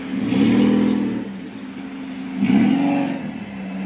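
Off-road 4x4 engine idling, then revved hard twice, each rev rising and falling over about a second, while the vehicle pushes through a muddy stream.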